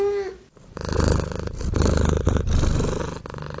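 A cat's meow, held and then dropping slightly as it ends about half a second in, followed after a brief pause by about two and a half seconds of fast, rattling cat purring.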